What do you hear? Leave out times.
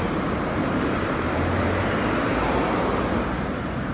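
Road traffic on a city street: a steady hum of cars and small trucks driving past.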